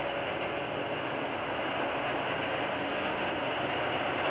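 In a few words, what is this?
ship engine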